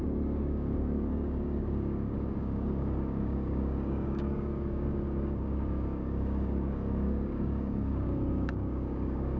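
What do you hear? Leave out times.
ATV engine running continuously under way, its pitch rising and falling with the throttle, with a few deeper dips as it eases off and pulls again.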